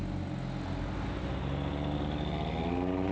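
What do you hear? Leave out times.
Audi RS3 2.5-litre turbocharged five-cylinder engines pulling away and accelerating, several cars one after another, the engine note rising and falling with revs and gear changes.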